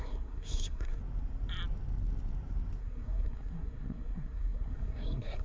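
A few brief, high, squeaky voice sounds from a person: one at the start, one about two seconds in, and a few near the end. They sit over a loud, steady low rumble.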